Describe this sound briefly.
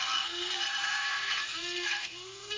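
Dremel rotary tool with a small carving bit cutting into wood.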